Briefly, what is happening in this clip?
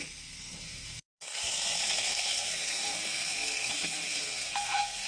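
Cashews and raisins sizzling softly in hot ghee; after a short gap, a louder sizzle as the hot ghee and fried nuts meet the semiya payasam and are stirred in.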